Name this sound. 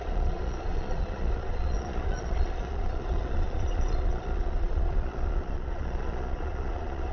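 diesel engine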